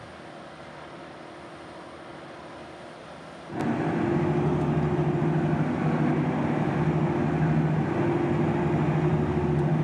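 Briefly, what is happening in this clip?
Big four-wheel-drive tractor's diesel engine running steadily under load, heard loud and close as it pulls an ejector scraper that is loading dirt.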